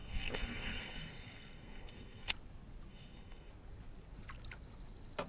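A cast with a low-profile baitcasting reel: a click, then the spool whirring as line pays out for about a second, and a sharp click a couple of seconds later. Near the end a few light reel clicks come as the retrieve begins.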